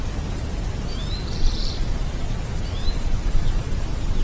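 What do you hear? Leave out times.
Wild birds giving a few short, high chirps, some with a quick rising note, over a steady low outdoor rumble.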